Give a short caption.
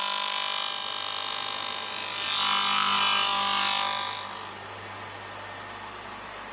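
HAFFNER AF 363 end milling machine: the motor runs with a steady low hum.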